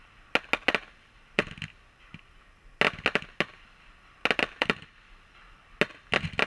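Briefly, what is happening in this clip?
Fireworks shells launching and bursting.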